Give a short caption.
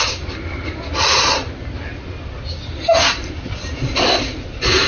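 A bulldog's short, noisy breaths and snuffles, about five of them at uneven intervals.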